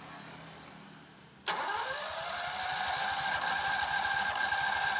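Electric starter of a Hausmann R12000DP-A 12 kW gasoline generator cranking the engine, with the key held at Start: about one and a half seconds in, a whine rises quickly and holds steady over a fast, even chugging. The engine does not catch; spark is good but no fuel is reaching the cylinders.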